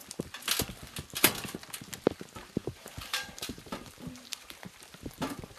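Irregular knocks and clinks of a stainless steel chimney pipe being handled and a spirit level set against it.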